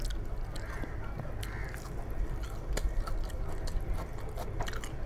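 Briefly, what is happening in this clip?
Close-miked eating sounds: wet chewing and lip smacks with frequent sharp clicks, as soft khichdi and fried fritters are eaten by hand.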